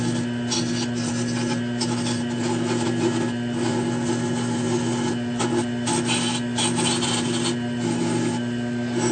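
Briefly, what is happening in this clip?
Benchtop woodworking lathe running steadily with a disc wheel on its spindle while small toy-truck parts are pressed against the spinning wheel, giving an uneven scraping rub over the motor's steady hum.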